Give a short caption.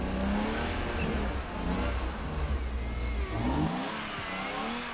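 BMW 325i's engine revving up and down over and over as the car is thrown into a drift on snow.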